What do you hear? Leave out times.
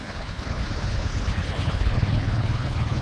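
A car passing on a wet road.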